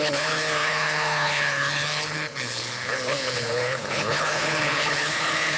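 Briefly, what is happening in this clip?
Two-stroke race motorcycle engines revving hard, their pitch rising and falling with throttle and gear changes.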